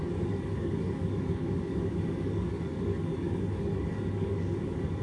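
Steady low rumble of a heating boiler running.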